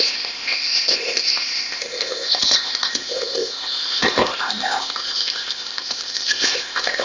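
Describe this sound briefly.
Sliced onions, green chillies and just-added garlic sizzling steadily in hot oil in a kadai, while a metal spatula stirs and scrapes them.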